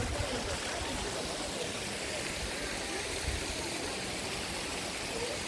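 Steady, even rush of running water from a mountain stream or waterfall.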